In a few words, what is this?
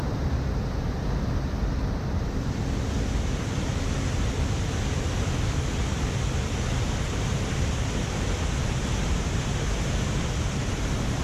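waterfall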